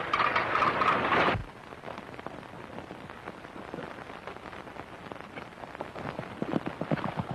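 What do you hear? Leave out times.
Action sound from a crackly early-1930s film soundtrack: an early open motor car running fast over rough ground, with several sharp cracks like gunshots.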